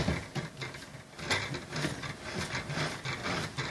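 Irregular small clicks and rattles from hands working the thread binding on a fishing rod on a workbench.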